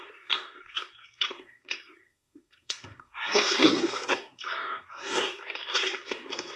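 A small child eating a whole boiled chicken, with wet mouth smacks, sucking and chewing in quick, irregular clicks. About three and a half seconds in there is one longer, noisier stretch.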